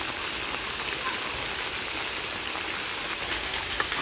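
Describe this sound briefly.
Steady rain falling.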